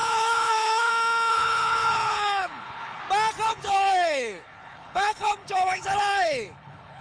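Football commentator's excited goal shout: one long held high call of nearly three seconds, then two shorter shouted phrases that fall in pitch at their ends.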